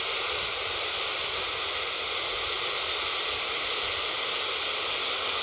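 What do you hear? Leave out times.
Steady static hiss from a scanner's speaker, tuned to CB channel 35 (27.355 MHz AM) with no transmission on the channel.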